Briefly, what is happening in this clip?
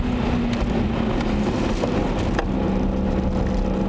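Inline-six (M50B25TU) of a BMW 525i E34, heard from inside the cabin under way. The engine note climbs slowly through one long pull in gear.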